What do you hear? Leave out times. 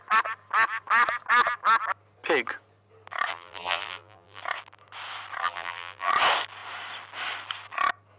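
Domestic ducks quacking.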